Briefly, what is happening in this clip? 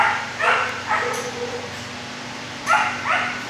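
Dog barking in short calls, two runs of about four barks each.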